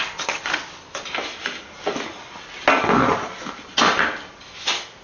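Painted steel panels of a flat-packed IKEA TESAMMANS trolley clinking and knocking against each other as packing paper and cardboard sheets are lifted off them, with paper rustling between the knocks. The sharpest knocks come about three and four seconds in.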